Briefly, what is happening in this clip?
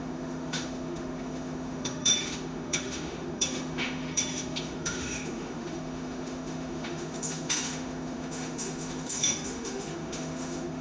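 Metal forks clinking and scraping on plates as two people eat, a scatter of short sharp clicks in a few clusters over a steady low hum.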